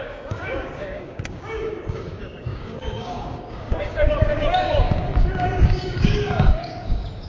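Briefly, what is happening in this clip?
A basketball dribbled and bouncing on a hardwood gym floor during play, with voices echoing in the large hall.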